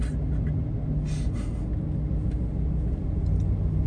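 Steady low rumble of a car driving at road speed, heard from inside the cabin: engine drone and tyre noise, with a couple of brief hisses in the first two seconds.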